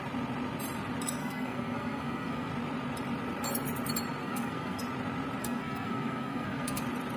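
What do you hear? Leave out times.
Steady whoosh and hum of a laminar air flow cabinet's blower, with scattered light clinks of steel forceps against glass petri dishes and jars.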